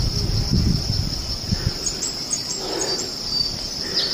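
Insects trilling steadily, a continuous high-pitched buzz, with a few faint chirps over it.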